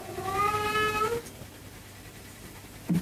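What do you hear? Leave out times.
A cat meowing.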